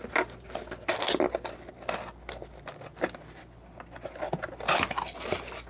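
Small cardboard box flaps being pried open and handled, with rustling of paper and cardboard packing. Short scrapes and rustles come in scattered bursts, louder about a second in and again about four and a half seconds in.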